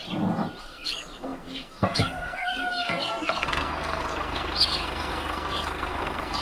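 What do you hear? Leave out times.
Birds chirping throughout.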